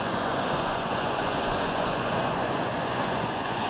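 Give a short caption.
Propane (LPG) camping burner running steadily under a titanium pot of water, a continuous even hiss.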